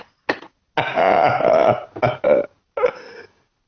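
A man laughing hard without words: two short gasps, then a long, croaky, gurgling laugh about a second in, followed by a few shorter bursts that fade out near the end.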